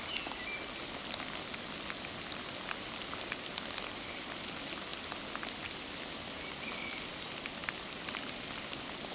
Mont-Saint-Guibert, Belgique - In the cemetery
We are here in a kind of special place, as this is an abandoned monks cemetery. On the satelitte view, you can't distinguish it because of the abondant trees. Monks were all working in the school just near (south-west). It was a long time ago. Long... Not so far as numerous people knew them. Today, there's no more anybody to maintain this place. That's sad because there are very-very-very few people knowing this is existing ; simply no more than this, in fact it's sad to say it's an oblivion. Surprisingly, it's also a motivating place as nature is completely free to grow and yell. I was wishing to speak, somewere, about this forgotten monks, without judging their life and their teaching, just because solely everybody merit memory. This place is recorded below a constant quiet rain, mingled with the unceasing trains and frightful planes. A very-very small piece of peace in the midst of life.
Court-St.-Étienne, Belgium